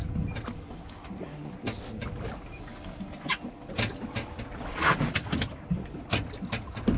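Scattered sharp clicks and knocks, like gear and fishing tackle handled on a boat deck, with a short rushing noise about five seconds in.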